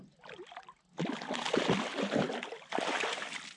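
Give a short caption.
Water rushing and splashing at the side of a canoe.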